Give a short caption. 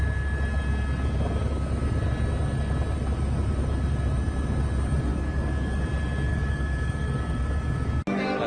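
Helicopter heard from inside the cabin while landing and settling on the pad: a steady deep rotor and engine drone with a steady high turbine whine over it.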